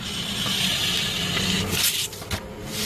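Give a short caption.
Marker drawing lines on pattern paper along a ruler.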